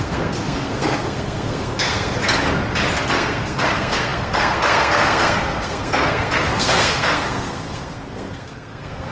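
Metal factory ambience: a steady low rumble of machinery with frequent knocks and clanks, and three longer bursts of hissing noise, the loudest about halfway through.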